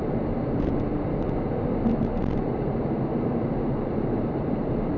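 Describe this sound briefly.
Audi sports car's engine and road noise heard from inside the cabin, pulling under throttle as the car accelerates.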